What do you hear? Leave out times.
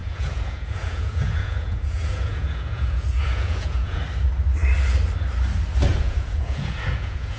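Two people grappling on foam mats: bodies shifting and knocking against the mat, with heavy breathing and effort noises.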